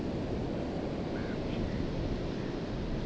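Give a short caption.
Sea surf washing on a beach mixed with wind buffeting the microphone: a steady rushing noise with a heavy low rumble.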